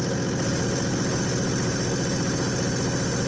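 Common-rail test bench driving a Bosch CP1 high-pressure diesel fuel pump at about 900 rpm while it builds rail pressure: a steady mechanical running sound with a fast, even pulsing.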